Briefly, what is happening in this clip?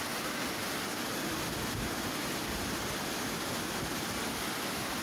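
Steady rush of water from a river cascading over waterfalls.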